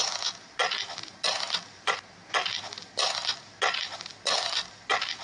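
Footsteps crunching on gravel at a steady walking pace, about nine steps.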